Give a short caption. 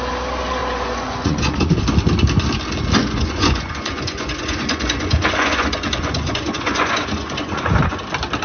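Boat engine running with a steady low hum.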